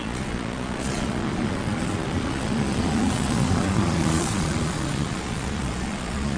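City street traffic: cars running on the road, with one vehicle going by about halfway through, and a sharp click at the very start.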